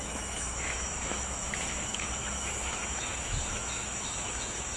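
Steady high-pitched drone of forest insects, with a few faint footsteps of hikers walking on the dirt trail.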